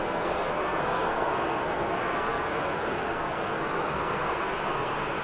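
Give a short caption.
Boeing 767-300ER on final approach, its jet engines giving a steady, even rush of noise at approach power.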